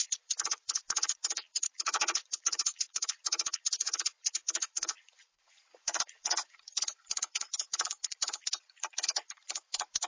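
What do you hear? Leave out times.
Metal tool picking and prying splintered wood out of a crack in a wooden tabletop: rapid dry clicks and crackles.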